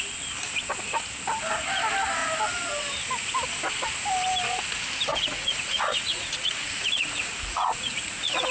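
Hen clucking among her chicks, with the chicks peeping in short, high, falling chirps that come thicker after about halfway.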